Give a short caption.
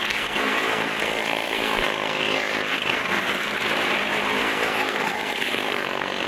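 Motorcycle engine running at steady high revs as it rides round the vertical wooden wall of a well-of-death drum, its pitch wavering slightly.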